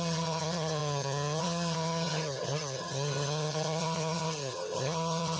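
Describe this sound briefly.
Stihl MS 382 two-stroke chainsaw at full throttle ripping lengthwise through a red meranti log, the revs dipping and recovering as the chain bites into the wood.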